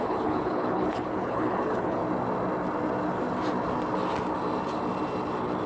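An engine idling steadily, an even low hum, with two short sharp clicks, one about half a second in and one near the end.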